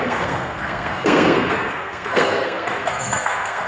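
Table tennis balls clicking off bats and tables in quick, irregular succession from several rallies at once, ringing in a large hall, with a few louder swells of noise about a second and two seconds in.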